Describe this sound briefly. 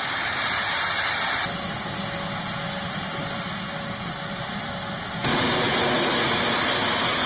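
A-10 Thunderbolt II's twin turbofan jet engines running on the ground: a loud, steady jet roar with some whine.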